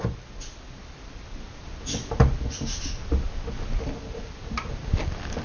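Plastic faucet cartridge being pressed and worked down into its seat in a bathroom faucet body: a scatter of small clicks and knocks of plastic on metal.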